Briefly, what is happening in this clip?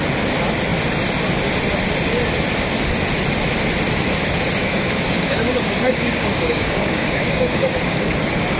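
Water rushing through a weir's open sluice gates and churning over the concrete apron, a steady even wash of noise.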